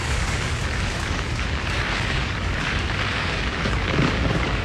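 Steady rain with wind rumbling on the phone's microphone, and a short low thump about four seconds in.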